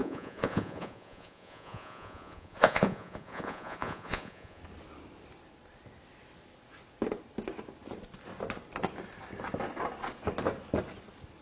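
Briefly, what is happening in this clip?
Plastic push clips being pried and pulled out of a car's plastic underbody splash shield: irregular sharp clicks and knocks with light plastic rattling between them.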